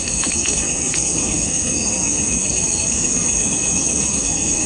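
Steady chorus of night insects: a continuous high trill over a lower, evenly pulsing chirr. A few faint short clicks sound in the first second or so.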